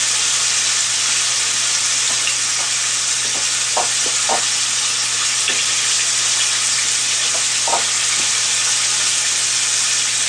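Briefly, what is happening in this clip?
Chicken frying in hot oil, a steady, even sizzle.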